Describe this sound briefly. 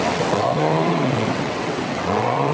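Racing power dinghy's outboard engine running hard through rapids, its revs rising and falling several times. It is heard over the steady rush of white water.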